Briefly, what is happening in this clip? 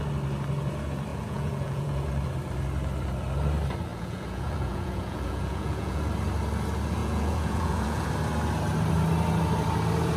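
Tata 1612 4x4 truck's diesel engine running as it wades through a flooded river, with water surging around it.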